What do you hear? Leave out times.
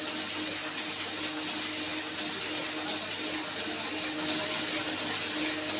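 Mini offset printing press running and feeding paper: a steady hiss over a low, even hum.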